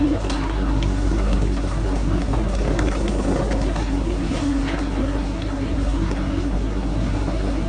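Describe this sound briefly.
Small electric aquarium air pump humming steadily while its air bubbles up through salt water in a plastic bottle, aerating brine shrimp eggs to hatch them.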